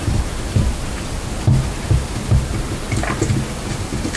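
Small metal handling noises as a cast Zenith carburettor body and its small screws and fittings are turned and worked by hand: a few soft knocks in the first half, then lighter ticks.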